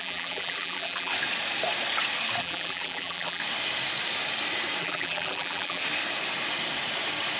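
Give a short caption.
Kitchen faucet running steadily into a stainless steel sink.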